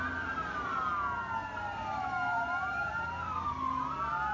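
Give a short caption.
Several fire-engine sirens wailing at once, each rising and falling and overlapping the others, over a low rumble of engines.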